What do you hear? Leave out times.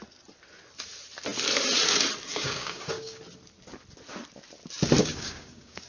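Handling noise close to the camera's microphone.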